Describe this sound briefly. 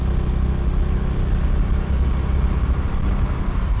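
Small motorcycle engine running steadily while riding, with a low, even rumble.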